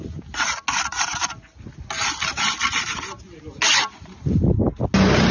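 A steel brick trowel gives one light tap on a freshly laid brick, then makes three scraping strokes across the brick and its mortar joint, striking off the excess mortar. Near the end, a tracked mini dumper's engine comes in loudly and runs steadily.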